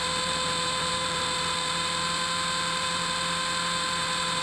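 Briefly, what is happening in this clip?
T-Rex 450 clone RC helicopter's electric motor and rotor running in flight, a steady high whine heard from a camera mounted on the helicopter.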